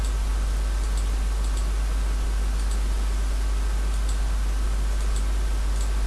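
Computer mouse clicking: about ten short, light clicks at uneven intervals, over a steady low electrical hum and faint hiss from the recording.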